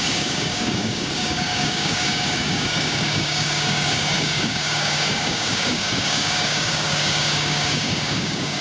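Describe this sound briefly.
Heavy diesel engine of a rail-delivery train running steadily as the train moves slowly along the track, with a steady low hum.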